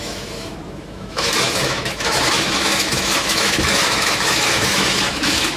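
Brown baking paper being handled and rustled, with a crackly crinkling that starts about one and a half seconds in and keeps going.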